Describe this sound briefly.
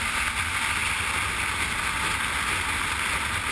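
Freefall wind rushing over a helmet-mounted camera's microphone: a loud, steady roar with a deep rumble of buffeting underneath.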